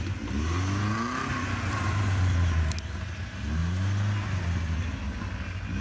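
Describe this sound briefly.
Off-road four-wheel-drive's engine revving up and down again and again, working the vehicle through rough, grassy ground.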